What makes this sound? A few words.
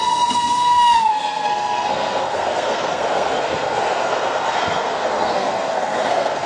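steam train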